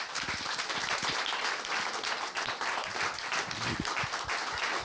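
A small group of people applauding, with many hand claps overlapping in a steady stream.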